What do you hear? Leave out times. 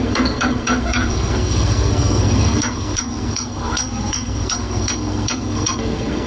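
A hammer tapping a steel punch to drive a split pin through the castle nut on a truck's front wheel hub spindle.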